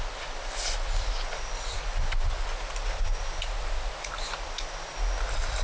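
Low wind rumble on the microphone, with scattered light clicks and taps.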